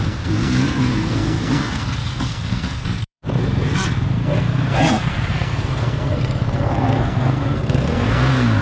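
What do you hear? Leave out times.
Dirt bike engines revving up and down as the bikes ride the enduro track.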